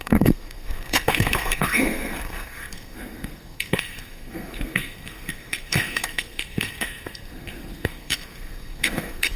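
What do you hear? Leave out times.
Paintball markers firing around the field.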